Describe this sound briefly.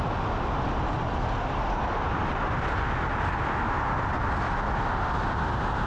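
A car driving on city streets: steady road noise and low rumble.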